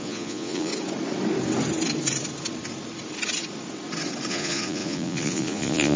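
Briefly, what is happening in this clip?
A stiff paintbrush dabbing and scrubbing black acrylic paint onto a rough, rock-textured cliff piece: faint scratchy taps and scrapes.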